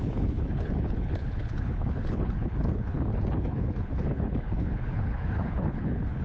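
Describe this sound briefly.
Wind buffeting a bike-mounted camera's microphone while riding: a loud, steady rush heaviest in the low rumble.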